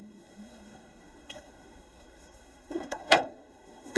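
Hand tools clanking and knocking as they are handled: a brief low ring at the start, then a cluster of sharp knocks and clinks about three seconds in and one more knock near the end.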